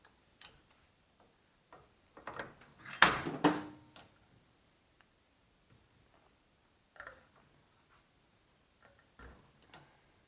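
Hand tools and a workpiece being handled at a bench vise: a few scattered knocks and clicks, the loudest a cluster of sharp clacks about two and a half to three and a half seconds in, then a few softer knocks later.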